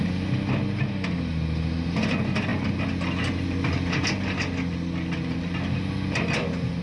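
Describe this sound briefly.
Caterpillar 336D hydraulic excavator's diesel engine running steadily under working load, its pitch dipping briefly several times as the hydraulics take up load. Scattered short knocks and scrapes of the bucket working in rock sound over it.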